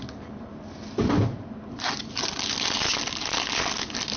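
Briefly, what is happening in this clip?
Foil-wrapped trading-card pack crinkling and rustling as it is lifted out of its box and handled.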